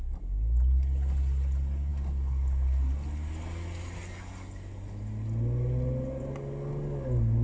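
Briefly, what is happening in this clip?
Engine of a vehicle pushing a stalled car through floodwater, heard from inside its cabin.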